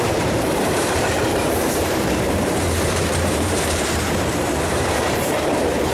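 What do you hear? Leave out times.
Freight train's covered hoppers, tank cars and boxcar rolling past close by: a steady, loud rumble of steel wheels on rail, with clicks as the wheels cross rail joints.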